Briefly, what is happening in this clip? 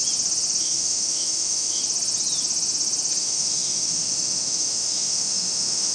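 Cicadas singing: a loud, steady, high-pitched sizzling drone that starts abruptly, with faint short chirps over it at times.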